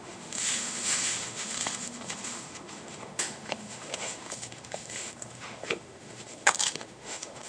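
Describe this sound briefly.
A dog licking and chewing spilled Pop Rocks candy off the carpet.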